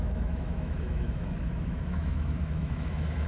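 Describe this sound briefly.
Chevrolet's engine idling, a steady low rumble heard inside the cabin.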